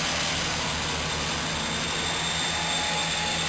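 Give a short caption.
First Great Western Networker Turbo diesel multiple unit running under power past the platform.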